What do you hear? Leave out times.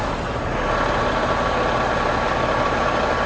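Automated side-loader garbage truck running at a standstill: a steady low diesel rumble with a constant whine over it.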